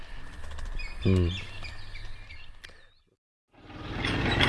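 Outdoor background noise with birds chirping and a brief low pitched call or voice about a second in. It fades out to silence about three seconds in, and another steady outdoor sound fades back in near the end.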